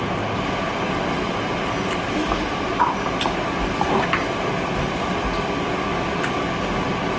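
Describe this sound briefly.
Steady background noise throughout, with a few short clicks of a wooden spoon against the plate and dishes.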